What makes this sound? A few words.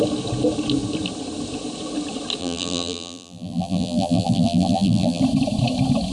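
scuba bubbles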